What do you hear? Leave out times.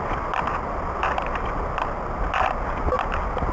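Footsteps crunching irregularly on dry leaf litter and twigs on a forest trail, over the steady rushing of a swollen brook.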